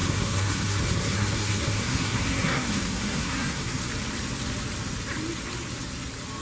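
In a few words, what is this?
outdoor ambience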